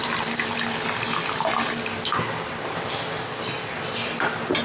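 Cornflour slurry being poured from a small bowl into soup in a pressure cooker and stirred in: soft liquid splashing with a few light clicks and ticks.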